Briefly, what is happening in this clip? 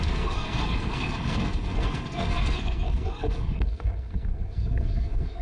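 Strong wind buffeting the microphone of a camera mounted on a heeled Young 88 keelboat, with water rushing along the hull.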